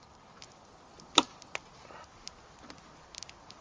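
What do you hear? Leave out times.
Raw mushrooms being cut with a knife held in the hand.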